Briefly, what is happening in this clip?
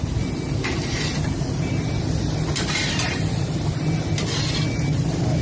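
A steady low motor hum, with a few short sharp metal scrapes and clicks of a long-handled spatula working chicken on a flat-top charcoal griddle.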